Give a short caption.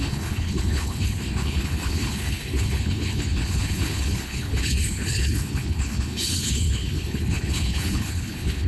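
Freight train of tank cars rolling past: a steady rumble of steel wheels on rail, with brief high wheel squeals a few times.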